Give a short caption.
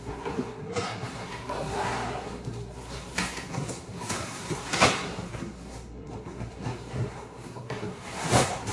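Cardboard box being handled and worked on.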